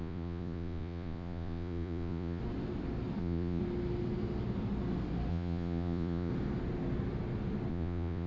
Taoyuan Station, Taoyuan City 桃園區 - At the train station platform
At the train station platform, The train arrives, Into the train compartment, next to the air conditioning noise
12 October, ~18:00